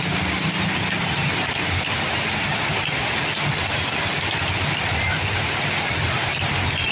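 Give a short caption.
Steady high-pitched insect chorus over a faint low rumble.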